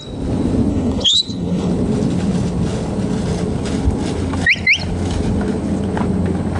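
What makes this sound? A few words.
whistle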